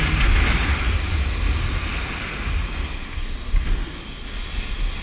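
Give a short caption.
Wind rushing over the microphone together with the hiss and scrape of sliding fast over crusty snow on a downhill run.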